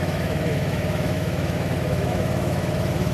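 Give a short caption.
An engine idling steadily, with voices in the background.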